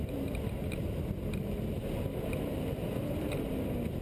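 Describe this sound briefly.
Off-road race truck running at speed on a dirt track, heard from a camera mounted on the truck: a dense, steady low rumble of engine and ride noise with no let-up.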